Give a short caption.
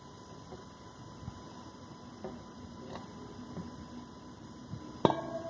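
Handling noise of a steel machete and knives on a wooden table.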